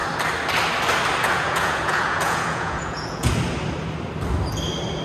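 Ball knocks on a hardwood gym floor, about two a second, then a harder hit about three seconds in, with a few short high shoe squeaks during the rally that follows, echoing in a large gym.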